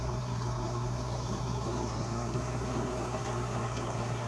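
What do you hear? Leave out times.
JCB 3DX Eco backhoe loader's diesel engine running steadily under working load as the machine pushes brush and dirt with its front bucket.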